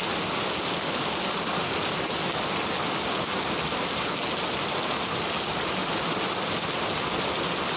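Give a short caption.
Gentle rain falling steadily, an even patter of many drops.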